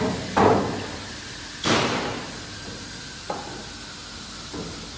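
Wooden boards knocked and set down on a cut-off saw's metal infeed table: a run of separate knocks and thuds, the loudest about half a second in and another about two seconds in, then lighter knocks.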